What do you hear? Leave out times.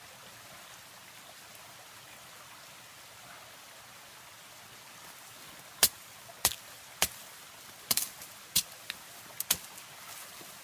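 Knife cutting and chopping into a palm stem to get at the palm heart.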